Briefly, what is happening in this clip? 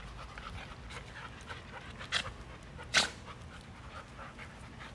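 A black Labrador retriever and an American bully puppy panting as they play-wrestle, with small scuffs and clicks throughout.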